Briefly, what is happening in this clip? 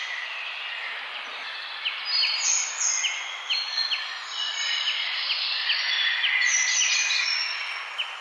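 Many small birds chirping and singing over one another: a dense chorus of short, repeated high notes and trills over a steady background of outdoor noise.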